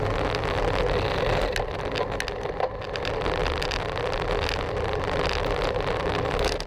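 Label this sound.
bicycle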